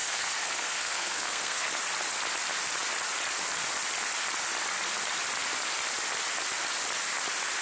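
Audience applauding, steady dense clapping with hands clapping close by.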